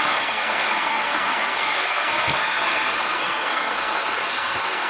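Hand-held hair dryer with a diffuser attachment running steadily: an even blowing of air.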